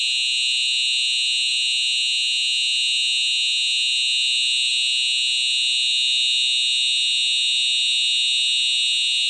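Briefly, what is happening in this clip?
Simplex 4903-9426 TrueAlert fire alarm horn sounding a loud, steady, unbroken tone.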